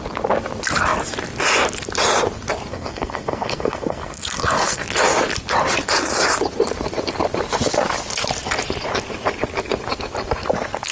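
Biting into and chewing a large, oily glutinous-rice meat dumpling (zongzi), picked up close by a clip-on mic: a run of short clicks and soft mouth noises with small pauses between bites.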